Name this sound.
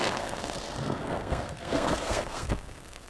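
sponge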